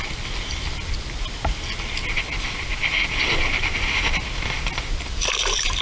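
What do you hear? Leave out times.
Water splashing and sloshing around a hooked largemouth bass being landed by hand.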